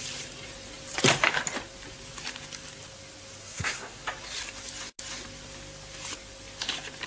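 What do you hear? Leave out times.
Paper rustling and handling as letters and papers are sorted through by hand: scattered short rustles and crackles.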